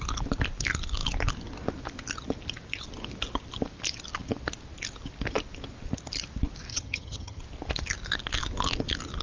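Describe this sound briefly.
Close-miked chewing of a dense, fudgy wagashi (Japanese-style flower sweet): many short mouth clicks and smacks in an irregular rhythm.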